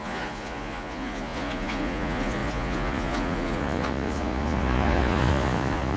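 A pack of road racing bicycles passing close by, a rising rush of tyre and air noise with scattered clicks, and a motor vehicle's engine running behind them from about three and a half seconds in. The sound cuts off suddenly just before the end.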